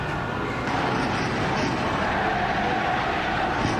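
Steady rushing background noise with no distinct event.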